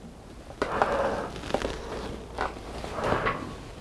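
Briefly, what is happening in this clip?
Close-miked chewing of a mouthful of deep-fried cheese snack with the mouth closed: soft wet mouth sounds and scattered small clicks.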